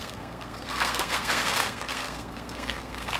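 Paper packaging rustling and crinkling as it is handled, with the loudest burst of rustling about half a second in, lasting about a second, then lighter crackles.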